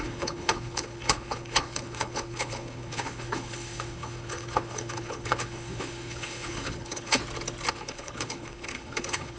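Small irregular clicks and taps of hands working among the circuit boards, wiring and metal chassis of an opened Pioneer SX-6000 stereo receiver, several a second, over a steady low hum.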